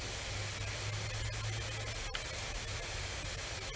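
Steady background hiss with a low hum, broken by a few faint clicks.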